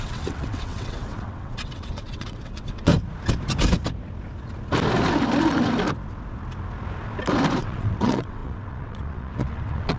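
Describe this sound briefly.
A scrap Pontiac Grand Am being winched up onto a steel diamond-plate deck: a steady low drone from the winch, broken by several loud scraping creaks as the car and cable strain.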